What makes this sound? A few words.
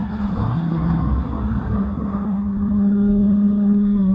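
engine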